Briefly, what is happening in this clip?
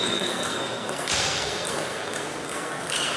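Table tennis hall noise: a couple of sharp ball clicks and a long high-pitched squeak over a steady background of play and distant voices.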